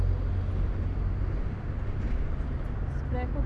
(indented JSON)
{
  "title": "čopova cesta, ljubljana - street reading-fragment 4",
  "date": "2013-06-07 19:09:00",
  "description": "this sonorous fragment is part of Sitting by the window, on a white chair. Karl Liebknecht Straße 11, Berlin, collection of 18 \"on site\" textual fragments ... Ljubljana variation\nSecret listening to Eurydice 10, as part of Public reading 10",
  "latitude": "46.05",
  "longitude": "14.50",
  "altitude": "310",
  "timezone": "Europe/Ljubljana"
}